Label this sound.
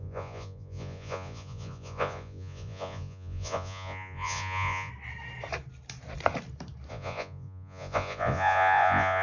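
rooster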